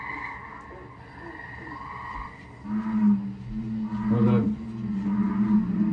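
Frogs calling on a vinyl nature record: short tree frog notes in the first couple of seconds, then a deep, steady low call that grows louder from about three seconds in.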